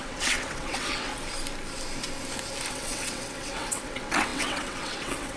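Close-up eating sounds: a man chewing fried chicken, with a few sharp mouth smacks. In the second half his fingers pull a piece of fried chicken apart, crust and meat tearing off the bone.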